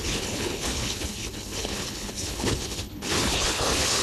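Plastic bubble wrap and a plastic bag crinkling and rustling as wrapped items are handled and pulled out of a packed cardboard box, louder near the end.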